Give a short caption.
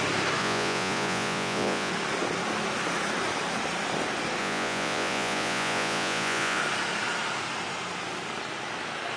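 Lockheed C-130 Hercules's four turboprop engines running through its landing roll.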